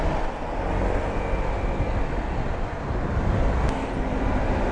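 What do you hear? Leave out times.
Motorbike engine running steadily under way, heard from the rider's seat along with wind rush and road noise.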